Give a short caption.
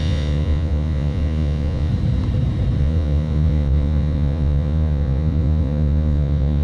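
Caltrain passenger car running on the rails, heard from inside the carriage as a steady low rumble.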